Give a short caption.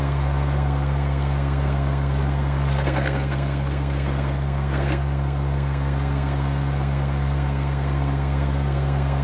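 TimberKing 2020 bandsaw sawmill's engine idling steadily, a constant low hum.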